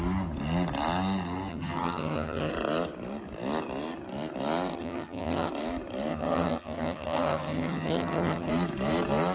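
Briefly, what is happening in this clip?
Piston engine of a radio-controlled aerobatic biplane in flight.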